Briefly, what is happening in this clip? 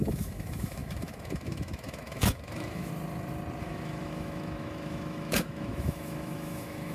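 Pneumatic Stockade fence stapler firing staples into a wooden fence post.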